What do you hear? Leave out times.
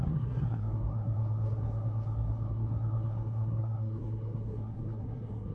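MAN NG 313 articulated bus's diesel engine running under way.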